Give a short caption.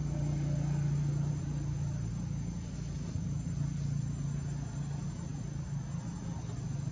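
A constant high insect whine over a steady low hum.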